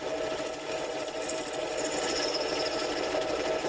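7x10 mini-lathe running steadily at speed while a carbide bit takes a rough facing cut across a spinning Delrin workpiece. A high whine over the motor drops in pitch about one and a half seconds in.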